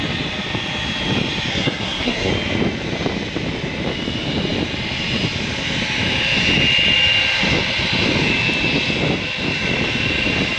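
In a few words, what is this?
jet engine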